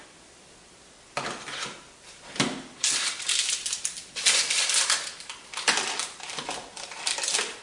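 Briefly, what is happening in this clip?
Small household items clicking and clattering as they are picked out of and set back into plastic organizer bins in a kitchen drawer.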